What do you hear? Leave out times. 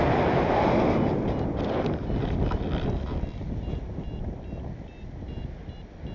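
Wind rushing over an action camera's microphone in paragliding flight, a loud steady buffeting. Runs of faint short high beeps, stepping in pitch, come through it at intervals, the sound of a flight variometer signalling lift.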